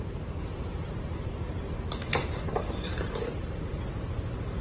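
A few light clicks and taps of a small plastic spoon against a glass spice jar and a food processor's plastic bowl as salt and asafoetida are spooned in, over a low steady hum. The clicks come in a small cluster a little past the middle.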